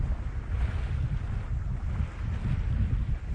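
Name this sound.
wind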